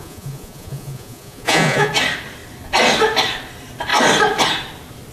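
A girl coughs three times, about a second apart, each cough a short harsh burst.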